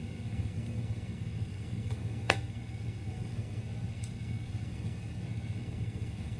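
Steady low mechanical hum, with a steel ladle clinking once about two seconds in and once more faintly as curry is ladled into a bowl.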